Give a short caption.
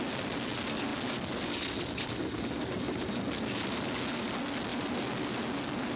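Wind rushing over the microphone with the steady rumble of a Rocky Mountain Construction wooden roller coaster train running at speed along its wooden track.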